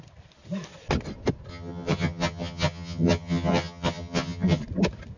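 A metal pipe striking and chipping at the hard earth of a termite mound: a quick, irregular run of sharp knocks that starts about a second in. Short vocal sounds that bend in pitch come in among the knocks.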